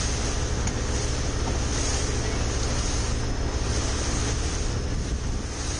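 Motorboat engine running steadily under way, a constant low rumble, with wind rushing over the microphone in gusts.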